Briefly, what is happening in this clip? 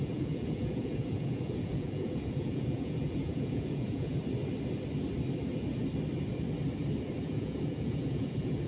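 Jet airliner cabin noise in flight: a steady, even low drone of engines and rushing air, heard from inside the cabin.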